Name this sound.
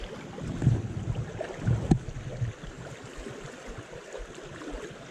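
stream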